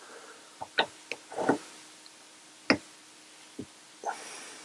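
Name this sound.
torque wrench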